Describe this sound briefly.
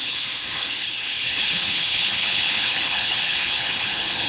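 A low electrical hum.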